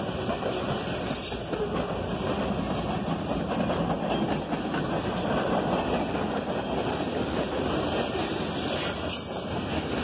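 Freight cars of a CSX freight train rolling past close by: a steady rumble and rattle of steel wheels on the rails.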